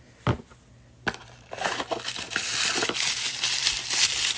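A single tap, then dense crinkling and rustling of packaging as an advent-calendar compartment is opened and its contents unwrapped.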